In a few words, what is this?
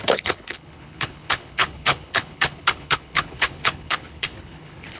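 slime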